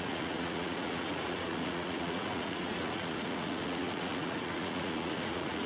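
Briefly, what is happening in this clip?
Water rushing over rocks in a stream below a waterfall, a steady even rush.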